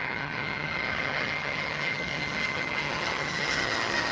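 Boeing 737-500 on final approach with its CFM56-3 turbofans running, passing low overhead: a steady rushing jet noise with a high whine that falls slightly in pitch near the end as the aircraft goes by.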